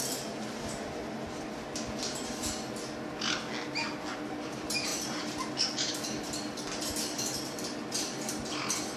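Caiques giving scattered short, high squeaks and chirps while tugging at a paper towel on the cage top, over a steady low hum.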